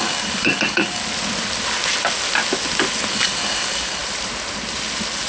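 Diced vegetables, tomato paste and red wine sizzling steadily in a cast-iron Dutch oven as the wine cooks down to almost nothing. About a second in come three sharp, ringing knocks, typical of a wooden spoon tapped against the pot, then a few lighter clicks.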